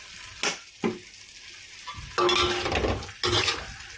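A metal spoon stirring and scraping beef and onions around a wok over a faint sizzle. Two sharp clicks come early. Then, from about two seconds in and again near three and a half seconds, louder scraping clatter sets the pan ringing.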